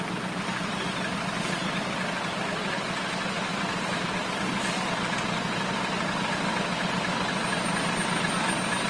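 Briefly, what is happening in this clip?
Heavy Volvo truck's diesel engine running at low revs while it crawls forward hauling a whole house on a trailer. It is a steady low throb that grows slowly louder as the truck approaches.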